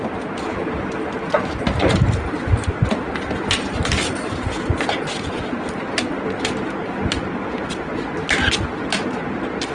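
Irregular light taps and scratches of a kitten's paws and claws on a cardboard box as it scrambles and bats at a waved leaf stalk, the sharpest taps about one and a half seconds in and near the end.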